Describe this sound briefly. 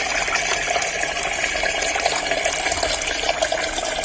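Small pump-fed tabletop fountain running: a thin stream of water falling and splashing steadily into its little basin.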